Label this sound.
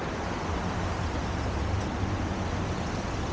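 traffic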